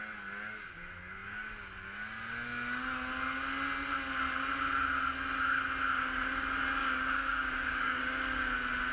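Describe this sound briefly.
Polaris snowmobile engine running under throttle on a climb.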